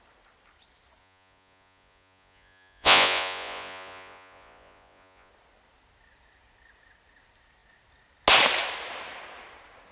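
Two shots from a .22 PCP air pistol converted from a Huben K1 bullpup action, about five and a half seconds apart, each a sharp crack followed by a long, fading echo. Faint bird chirps are heard between the shots.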